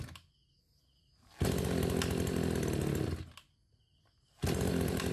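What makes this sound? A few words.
brush cutter engine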